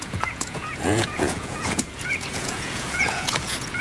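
Waterfowl calling: several short goose-like honks spread over the first two seconds, with small high chirps behind them.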